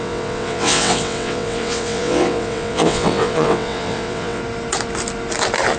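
Hands handling a cardboard box and working the tape on its lid open: a brief rustle, a few sharp taps, then a run of scratchy clicks and scraping near the end. A faint steady hum sits underneath.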